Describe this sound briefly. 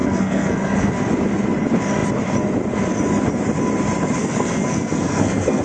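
Freight train wheels rolling on the rails at close range: a steady loud rumble and clatter, with a faint thin squeal running through it.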